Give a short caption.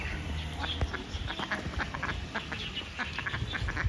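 Ducks quacking in a quick run of short calls, over a low rumble.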